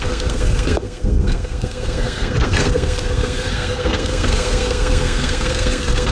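Mountain bike rolling down rocky dirt singletrack: wind rushing over the camera microphone, tyres crunching over gravel, and a few sharp knocks as the bike hits rocks. A faint steady whine sits underneath.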